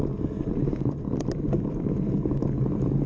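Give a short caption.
Mountain bike riding fast down a dirt trail.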